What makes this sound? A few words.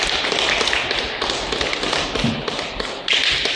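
applause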